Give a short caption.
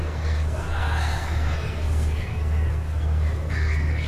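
Birds calling now and then over a steady, slowly pulsing low hum.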